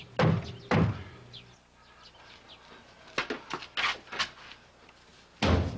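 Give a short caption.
Fists pounding on a heavy wooden gate.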